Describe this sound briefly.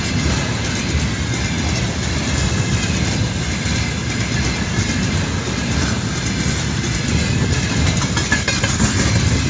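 Freight train's tank cars and wagons rolling past close by at speed.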